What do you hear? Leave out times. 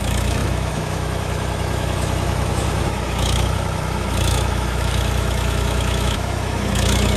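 Swaraj 963 FE tractor's three-cylinder diesel engine running steadily while it powers the hydraulics of its mounted backhoe loader.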